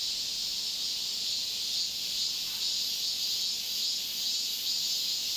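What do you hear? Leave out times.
Insects chirping in a steady high-pitched chorus with a fast pulsing rhythm.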